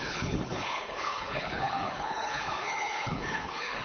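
Ringside crowd at a lucha libre match shouting and cheering, many high-pitched voices overlapping, with a low thud near the start and another about three seconds in.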